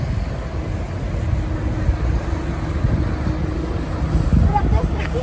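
Wind buffeting the microphone over the steady hum of a boat's engine running, with a few faint voices near the end.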